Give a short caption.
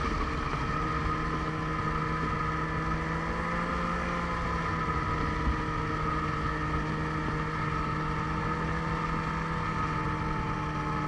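Ski-Doo snowmobile engine running under way.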